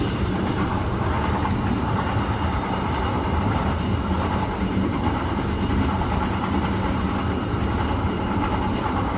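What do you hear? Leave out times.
Passenger train running, heard from inside the carriage: a steady rumble of wheels on the rails, with a few faint clicks.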